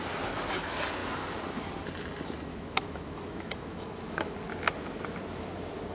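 Handling noise inside a parked car: a brief rustle at the start as the camera moves, then quiet with about four small sharp clicks over two seconds.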